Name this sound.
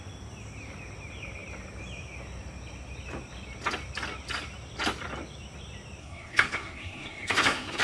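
awning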